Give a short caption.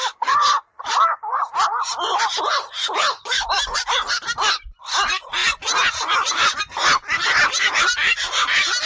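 Black-crowned night herons calling.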